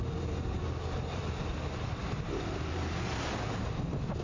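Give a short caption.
Motorcycle engine running under way on the road.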